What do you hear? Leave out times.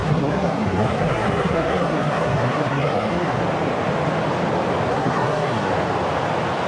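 Sea waves washing on a shore.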